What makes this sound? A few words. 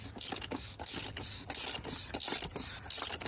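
ratchet wrench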